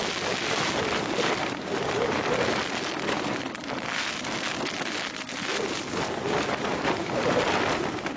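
Gale-force wind gusting against a Tarptent Scarp 1 tent, heard from inside: a continuous rush of wind with the tent fabric flapping and shaking, swelling and easing over a few seconds.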